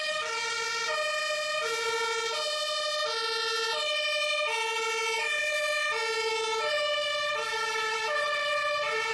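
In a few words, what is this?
siren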